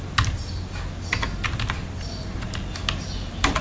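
Computer keyboard being typed on: a handful of irregular, separate keystrokes over a steady low hum.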